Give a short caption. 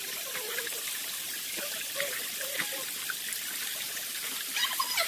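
Steady rushing of a small forest stream flowing.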